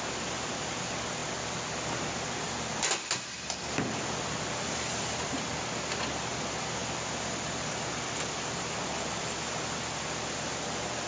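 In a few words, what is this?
drop tester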